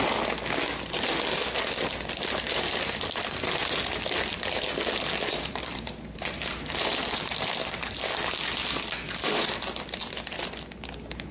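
Foil-lined Lay's potato chip bag crinkling and rustling as it is handled and pulled open, with one sharp snap about nine and a half seconds in as the sealed top gives way.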